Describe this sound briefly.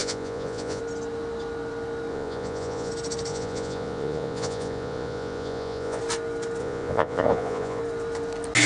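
Table saw running and cutting a pine board.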